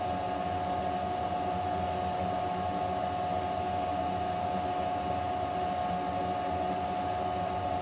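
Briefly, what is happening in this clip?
Jiccoda L1 10-watt diode laser engraver running while it works: the laser head's cooling fan and the air-assist blowing give a steady whir with one constant high hum over a rush of air, unchanging throughout.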